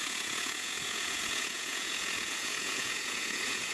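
Saker Mini 20-volt cordless electric chainsaw with a 4-inch bar running steadily as its chain cuts through a green branch, the small motor working hard to get through the really green wood.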